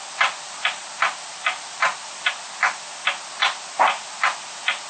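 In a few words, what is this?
scissors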